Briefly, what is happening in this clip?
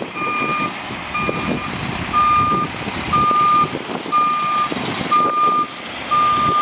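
2007 Mack CTP713 dump truck with its Mack MP7 10.8 L six-cylinder turbo diesel running.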